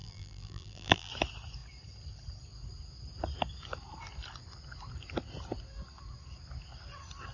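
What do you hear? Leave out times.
Young macaque biting and chewing a ripe mango: faint, irregular wet smacks and clicks of eating, over a steady high insect drone.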